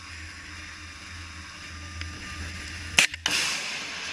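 A single sharp bang a little over three seconds in, followed by a rushing hiss: a missile launching and its rocket motor flying off. Steady wind rumbles on the microphone throughout.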